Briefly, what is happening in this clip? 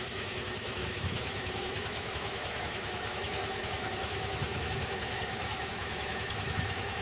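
Sawmill band saw running steadily without cutting: a constant mechanical whir with a high hiss.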